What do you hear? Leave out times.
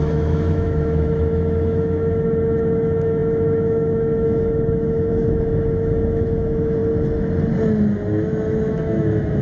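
Claas Jaguar 840 forage harvester running at work chopping grass silage, with tractor engines alongside: a loud steady machine drone with a strong held whining tone.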